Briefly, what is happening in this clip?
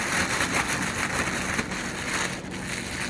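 Thin plastic food-prep glove crinkling and rustling as a gloved hand handles and rubs raw chicken drumsticks, with a few light knocks against the plate.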